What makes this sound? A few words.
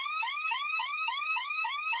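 alarm siren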